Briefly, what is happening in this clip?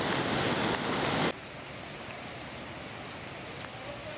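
Steady rushing noise of heavy rain and fast-flowing floodwater.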